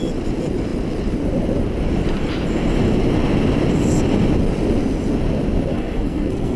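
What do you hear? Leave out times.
Wind rushing over the microphone of a camera held out on a selfie stick in paraglider flight.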